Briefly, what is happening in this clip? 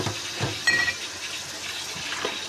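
Water running from a kitchen tap into the sink while dishes are washed, with scattered sharp clinks and clatters of plates and utensils knocking together, a few ringing briefly.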